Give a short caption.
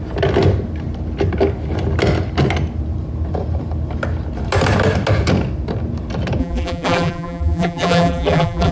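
Hard plastic toy engines and playset pieces being handled.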